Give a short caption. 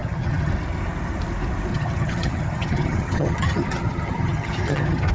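Low steady rumble of a small boat's outboard motor under a wash of water and wind.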